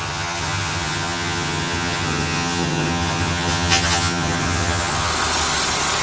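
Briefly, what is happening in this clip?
Toyota 14B four-cylinder diesel engine running steadily at idle.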